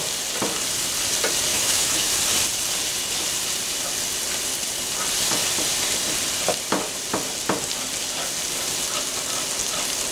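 Mushrooms, shallots and garlic sizzling steadily in a stainless steel skillet over medium-high heat, with a wooden spoon scraping and stirring across the pan bottom to lift the browned bits, the scrapes clustered about half a second in and again around six and a half to seven and a half seconds in.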